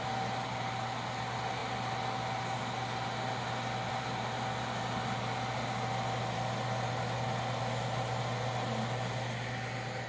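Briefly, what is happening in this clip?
Countertop electric convection oven's fan running with a steady hum and a thin steady whine.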